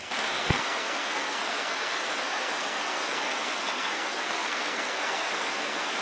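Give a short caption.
Steady rushing of a rocky highland burn, water running over stones.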